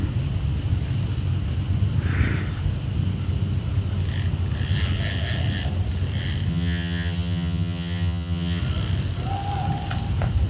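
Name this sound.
insects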